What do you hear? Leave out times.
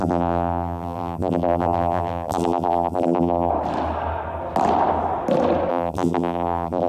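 Padel rally.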